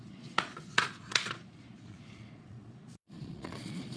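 Three sharp plastic clicks in quick succession, about half a second to one and a half seconds in, from the plastic parts of a Rhino-Rack roof-rack foot being handled and fitted together, with light rubbing and handling noise. It breaks off in a brief cut to silence near the end, then the handling resumes.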